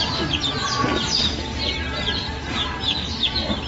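A brood of baby chicks peeping, faintly: many short, high peeps that fall in pitch, several a second. A single sharp click about a second in.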